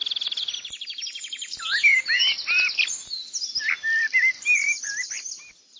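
Songbirds chirping. A fast trill comes first, then a run of short rising and falling chirps and twitters, which stop near the end.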